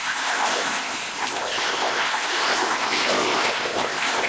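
Shallow seawater lapping and sloshing, a steady even wash.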